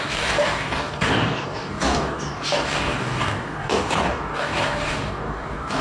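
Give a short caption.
Fried chicken wings dropped one at a time into sauce in a nonstick pan: a handful of separate soft thuds.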